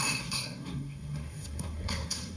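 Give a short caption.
Metal fork clinking and scraping in a glass bowl of coleslaw: a run of sharp clinks.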